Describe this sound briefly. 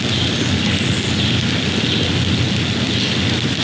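Wood fire burning in a metal fire pit, crackling with scattered small pops over a steady low rumble.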